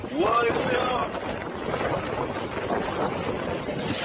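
Loud, steady rush of wind buffeting the microphone over surging sea water, starting suddenly, with a person's rising exclamation in the first second.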